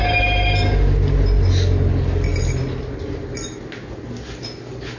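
Kitchenware clinking: one ringing clink at the start that fades over about a second, then a few light taps and clicks. A low rumble underneath fades out about three seconds in.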